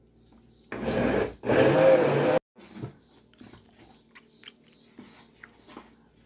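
Mondial electric blender running in two short bursts, about a second and a half in all, churning a thick jatobá cake batter, then cutting off suddenly. Light knocks and scrapes follow as the jar is handled.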